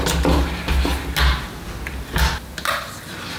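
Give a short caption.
Hands handling a Philips Hue LED light strip and its plastic cable: faint, irregular light clicks, taps and short plastic rustles.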